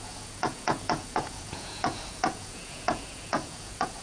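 A pen tip tapping and clicking against a writing board as a word is handwritten. It makes about ten sharp, short taps at uneven intervals.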